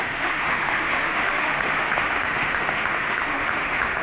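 Audience applauding: many hands clapping in a dense patter that swells at the start and then holds steady.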